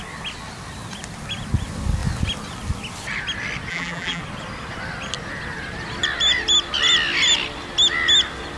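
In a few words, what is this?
bird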